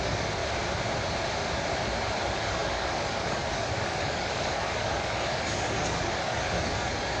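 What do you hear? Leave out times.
Suburban electric train (elektrichka) running along the track at speed, heard from inside the carriage as a steady, even running noise.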